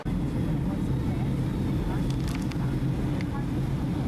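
Steady low drone of a jet airliner cabin in flight, the engine and airflow noise heard from a window seat. It starts abruptly about a quarter second in.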